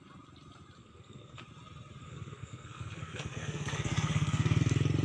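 A small engine running with a steady, even pulse, swelling from faint to loud and peaking about four and a half seconds in.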